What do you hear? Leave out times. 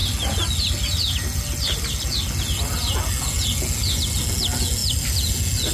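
Newly hatched chicken chicks peeping without pause.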